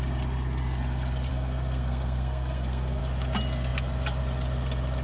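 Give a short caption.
Case DX40 compact tractor's diesel engine running steadily while driving a rototiller.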